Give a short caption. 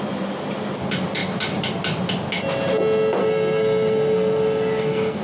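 Kitchen work noise: a steady background hum of equipment with scattered clicks and knocks.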